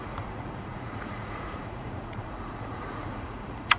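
Low, steady background noise with a few faint ticks and one sharp click just before the end.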